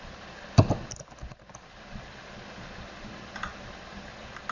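Computer keyboard typing: a few keystrokes, the loudest about half a second in, followed by a handful of faint, widely spaced clicks.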